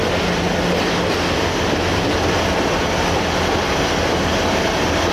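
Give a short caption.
LDH diesel-hydraulic shunting locomotive running steadily as it pulls away, its low engine drone under an even hiss of noise.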